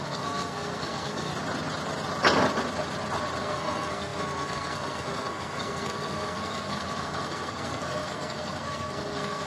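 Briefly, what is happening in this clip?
Hitachi ZX350-5G hydraulic excavator running steadily under work, its diesel engine and hydraulics making a steady drone with a faint whine, while it digs and swings.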